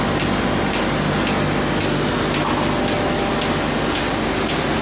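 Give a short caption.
Great Wall 1270 CTR paper sheeter running steadily.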